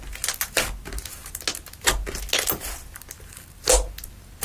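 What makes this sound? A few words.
slime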